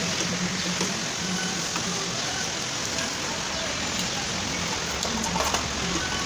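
Steady even hiss, with a few light clicks and taps as the parts of a dismantled front-loading washing machine are handled.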